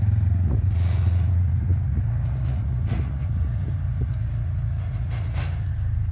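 Quad bike engine running steadily as it tows a loaded trailer over rough grass, with scattered knocks and rattles from the bouncing trailer. The sound eases slightly as the bike pulls away.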